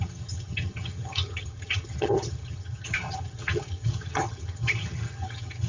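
Balls of Maggi noodles deep-frying in hot oil in a pan: the oil bubbling with quiet, irregular crackles and pops.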